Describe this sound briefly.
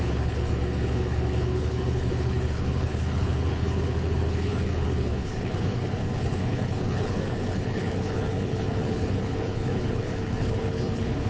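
Mercedes-Benz O405 bus's six-cylinder diesel engine running under way, heard from inside the passenger cabin as a steady low rumble.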